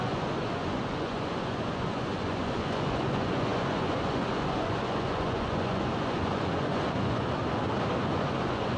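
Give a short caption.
Steady wash of surf from waves breaking along a sandy beach, mixed with wind, swelling a little now and then.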